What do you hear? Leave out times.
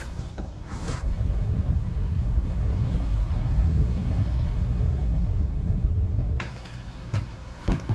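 Clicks and knocks of an RV's exterior compartment latch and hookup fittings being handled, over a steady low rumble.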